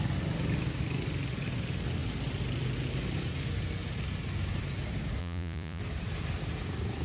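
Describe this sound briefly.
Steady street traffic, with motor vehicle engines running close by in a constant low rumble.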